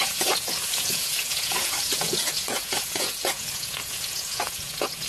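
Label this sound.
frying food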